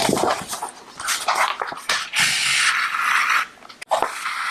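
Twisted sewing thread drawn through a stitching hole in the paper signatures of a hand-bound sketchbook: several rustling swishes of thread rubbing against paper as it is pulled tight, with a sharp tick about four seconds in.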